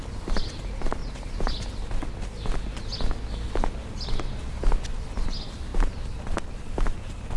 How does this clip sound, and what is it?
Sound effects > Human sounds and actions
Walking concrete pavement - 250607 06h29 Albi All. de la culture
Subject : Walking across All. De la culture from just the crossing of the theatre to the public toilets. Date YMD : 2025 06 07 (Saturday). Early morning. Time = 06h29 Location : Albi 81000 Tarn Occitanie France. Hardware : Tascam FR-AV2, Rode NT5 with WS8 windshield. Had a pouch with the recorder, cables up my sleeve and mic in hand. Weather : Grey sky. Little to no wind, comfy temperature. Processing : Trimmed in Audacity. Other edits like filter, denoise etc… In the sound’s metadata. Notes : An early morning sound exploration trip. I heard a traffic light button a few days earlier and wanted to record it in a calmer environment.
2025, 81000, Albi, City, Early, Early-morning, France, FR-AV2, hand-held, handheld, Mono, morning, NT5, Occitanie, Outdoor, Rode, Saturday, Single-mic-mono, Tarn, Tascam, urbain, Wind-cover, WS8